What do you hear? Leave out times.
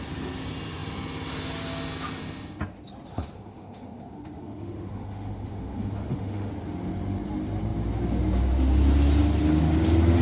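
Electric multiple-unit trains at a platform.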